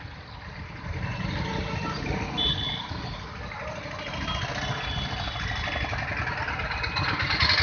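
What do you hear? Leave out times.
Road traffic running steadily.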